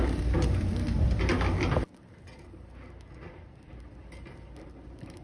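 Restaurant table clatter with sharp clicks and background voices, which cuts off abruptly about one and a half seconds in. What follows is faint crackling and sizzling from scallops grilling in their shells over charcoal, with scattered small ticks.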